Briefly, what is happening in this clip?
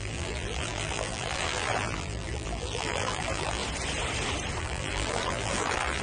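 Sea surf.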